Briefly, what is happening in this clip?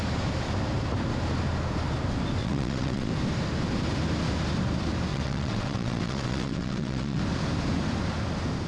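A car driving on a paved road: steady tyre and wind noise under a low engine hum.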